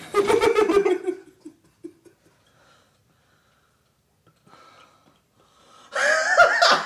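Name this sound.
laughter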